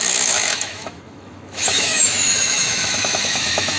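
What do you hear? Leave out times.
Makita electric rotary hammer turning a horizontal boring auger rod into the ground, run in two bursts.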